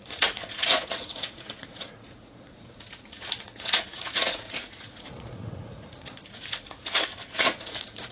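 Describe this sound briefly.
2019-20 Panini NBA Hoops basketball card pack wrappers crinkling and tearing open as packs are opened, with cards handled between the hands.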